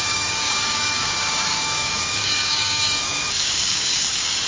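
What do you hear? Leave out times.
A small hand-held rotary grinding tool running at a steady high-pitched whine as its burr cuts a V-groove along a crack in a cast iron cylinder head, to make room for filler.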